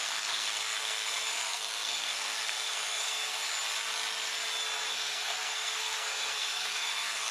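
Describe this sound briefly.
Electric sheep-shearing clippers running steadily as they cut through the fleece, a constant high whine over a dense buzz.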